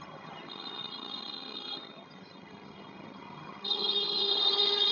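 A horn sounds twice with a steady, unwavering pitch: once about half a second in for just over a second, then again near the end, longer and louder.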